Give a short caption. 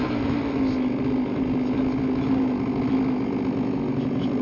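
Huztl MS660-clone 99cc two-stroke chainsaw on a chainsaw mill, idling.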